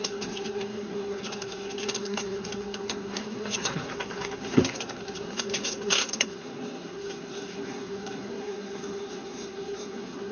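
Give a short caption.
Metal clicks and knocks from a hand die stock and its steel extension bars being worked in a bench vise while threading a steel shaft.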